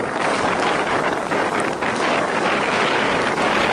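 Steady wind buffeting the microphone, a dense even rush of noise with no tone in it.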